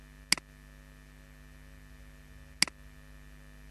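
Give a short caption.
Five sharp computer mouse button clicks, unevenly spaced, picking objects to trim, over a steady electrical hum.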